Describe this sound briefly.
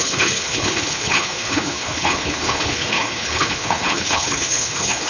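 Steady hiss of background noise with many small scattered metal clicks and taps as a steel boring fixture and its threaded rod are handled and fitted into a JCB bucket pin boss.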